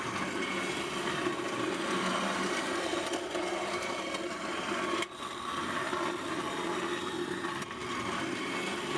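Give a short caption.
Clockwork mechanism of a vintage tin-plate wind-up toy circuit running steadily, its gears whirring and the toy train and car rattling over the tin track, with occasional clicks.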